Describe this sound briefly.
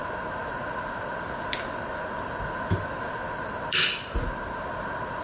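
A plum stone dropped onto a porcelain plate.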